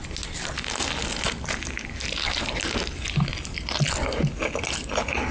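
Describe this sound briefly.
Close-miked eating: crunchy bites into burritos with crisp tortilla shells, with wet chewing and crackles in between.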